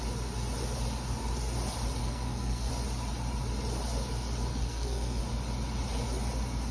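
A steady low machine hum, like an idling motor, runs throughout. Under it, water splashes as it is poured from a plastic watering can onto a wool rug on a concrete floor.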